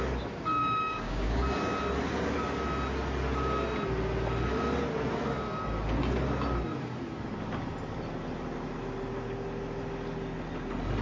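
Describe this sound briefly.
Caterpillar wheel loader's diesel engine running and revving up and down as it maneuvers.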